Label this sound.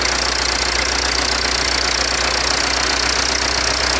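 tractor engine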